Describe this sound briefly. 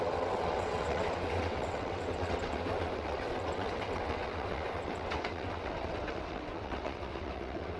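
Diesel-hauled passenger train running past close by, carriage wheels clattering over the rail joints.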